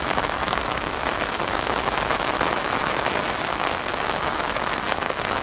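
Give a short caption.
Heavy downpour: a steady, dense hiss of rain.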